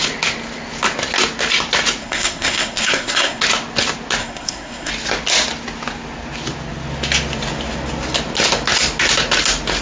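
A Rider-Waite tarot deck being shuffled by hand: a run of light card clicks, with one louder click about halfway through. The clicks thin out briefly, then pick up again near the end.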